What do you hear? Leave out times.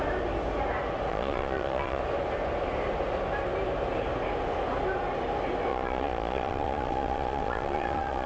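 Hitachi IGBT-VVVF inverter and traction motors of a Tokyo Metro 7000 series train, heard from inside the car, whining upward in pitch through several tones as the train accelerates.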